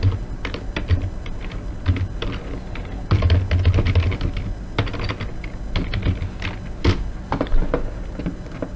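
Typing on a computer keyboard: quick, irregular key clicks, with a few harder strikes among them.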